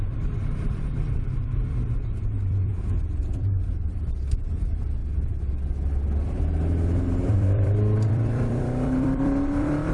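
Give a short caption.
Toyota AE86's 5-valve 4A-G four-cylinder engine, heard from inside the cabin, revving up under acceleration. The revs climb, drop at a gear change and climb again.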